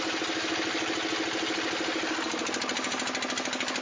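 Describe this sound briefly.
Motor boat's engine running steadily at speed, with a regular firing pulse.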